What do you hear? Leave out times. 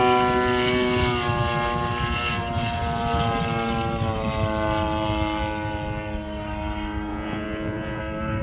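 DLE-55 single-cylinder two-stroke petrol engine of an 81-inch radio-controlled FW-190 warbird in flight, a steady propeller drone.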